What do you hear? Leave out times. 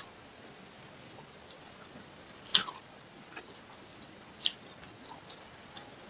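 A cricket's steady high-pitched trill, with scattered short clicks and smacks from eating rice and fried fish by hand.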